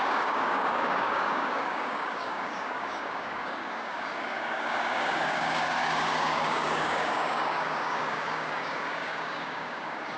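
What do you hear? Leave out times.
Scania Touring coach pulling in and slowing to a stop.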